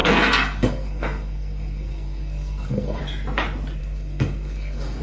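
Tabletop eating sounds: scattered light clicks and knocks as flatbread is dipped into a metal frying pan of eggs and tomato, after a short loud burst of noise at the very start. A low steady hum runs underneath.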